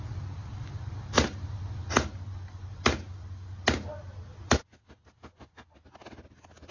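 Rubber mallet pounding paper laid over a leaf on cardboard, five strikes about a second apart, to press the leaf's pigment into the paper. A steady low rumble sits under the strikes and cuts off suddenly just after the last one.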